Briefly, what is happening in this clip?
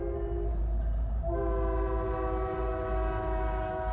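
Freight train horn sounding two long blasts, a chord of several steady tones.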